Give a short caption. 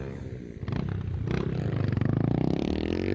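Motorcycle engine revving in three surges.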